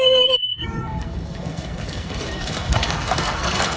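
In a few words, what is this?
dog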